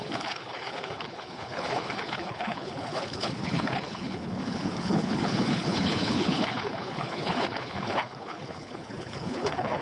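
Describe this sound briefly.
Wind buffeting the microphone and choppy sea washing against the hull of a small open boat, rising and falling in gusts, with a few short knocks as crab pots are handled on board.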